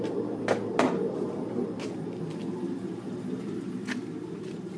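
Chevrolet Silverado engine idling through hollowed-out glass pack mufflers, a steady deep exhaust rumble that fades slightly. Two sharp clicks about half a second in.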